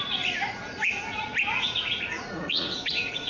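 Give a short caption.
Recorded birdsong.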